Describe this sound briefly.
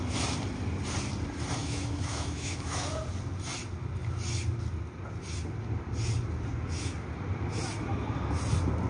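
Stick broom (walis tingting) sweeping dry leaves on pavement in repeated swishes.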